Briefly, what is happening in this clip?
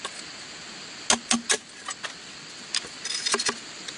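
Hand tools working bamboo: four long rasping strokes.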